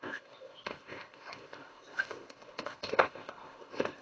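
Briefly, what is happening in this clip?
Fingers poking and squeezing a soft slime, giving faint scattered clicks and small pops.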